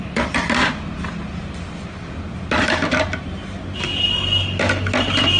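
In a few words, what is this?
toy rings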